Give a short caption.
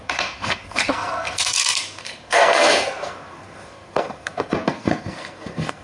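A blade scraping, clicking and knocking against the suitcase's tough plastic wrapping in irregular short strokes.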